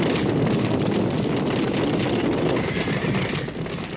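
Many horses galloping together: a dense, steady rumble of hoofbeats from a film soundtrack.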